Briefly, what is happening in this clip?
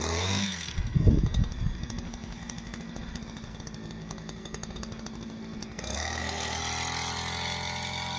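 Small petrol engine of a crop power sprayer running steadily while the spray lance is in use.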